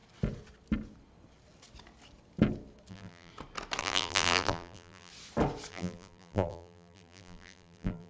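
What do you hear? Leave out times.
A deck of oversized oracle cards being shuffled by hand.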